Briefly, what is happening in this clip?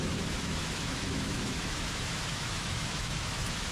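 Steady rain during a thunderstorm.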